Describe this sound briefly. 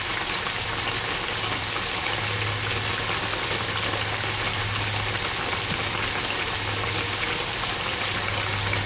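Tempura-battered eggplant slices frying in hot oil: a steady sizzle with a few scattered pops.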